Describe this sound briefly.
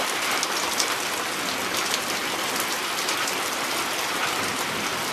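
Thunderstorm rain falling steadily and heavily, an even hiss of rain with many small, sharp drop impacts on the ground, leaves and nearby surfaces.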